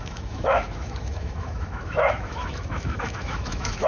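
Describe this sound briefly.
Dogs barking in short single barks at irregular intervals.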